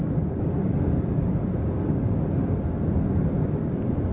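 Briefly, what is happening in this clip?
Steady cabin rumble of a Boeing 737-300 with its CFM56-3 turbofans at taxi power, heard from a window seat over the wing as the airliner taxis.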